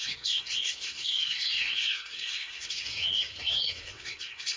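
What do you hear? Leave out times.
A flock of budgerigars chattering: a continuous stream of short chirps and warbles that rise and fall in pitch, many birds calling over one another.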